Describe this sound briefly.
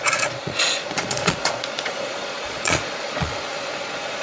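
Small clicks and light rattling from handling multimeter test probes and their leads over a bare laptop motherboard.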